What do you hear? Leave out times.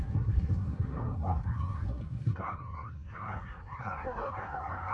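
A pack of foxhounds in full cry.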